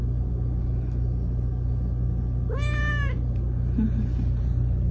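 A domestic cat gives one short meow about three seconds in, rising and then falling in pitch, over a steady low hum.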